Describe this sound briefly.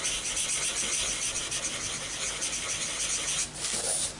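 Alcohol marker tip rubbing over cardstock as a flower is coloured in small circular strokes: a faint scratchy hiss that stops and starts with the strokes, with a couple of brief taps.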